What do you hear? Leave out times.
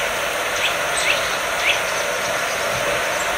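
Small birds chirping.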